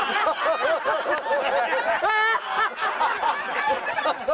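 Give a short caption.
Crowd of many people laughing together.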